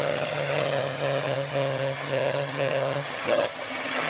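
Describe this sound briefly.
John Deere 4020 tractor engine running hard under load as it pulls a weight-transfer sled.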